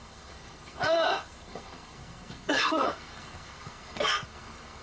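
A man coughing three times, about a second and a half apart: a rough, voiced cough as he reacts to being sprayed with pepper gel.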